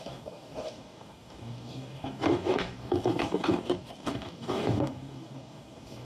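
A quick run of knocks and clatter as small toiletry containers are handled and set down, from about two to four and a half seconds in.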